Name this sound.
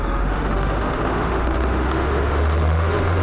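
bus engine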